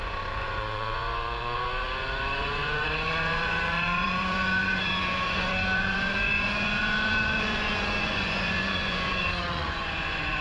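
Parilla SS20 single-cylinder two-stroke kart engine heard from on board the kart, pulling hard out of a corner and up the straight, its note climbing steadily through the revs. Near the end the note levels off and starts to fall away.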